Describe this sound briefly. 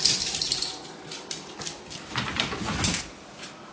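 A Shiba Inu's claws clicking on a hard floor as it runs.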